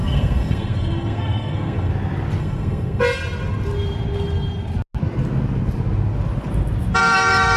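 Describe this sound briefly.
Low steady outdoor traffic rumble.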